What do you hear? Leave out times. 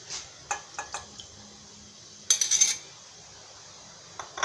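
Glass and stainless steel bowls clinking and knocking as orange juice is poured from one into the other and the glass bowl is put down on a marble counter.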